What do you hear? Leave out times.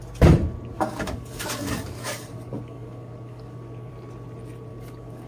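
Metal bakeware handled on a gas range.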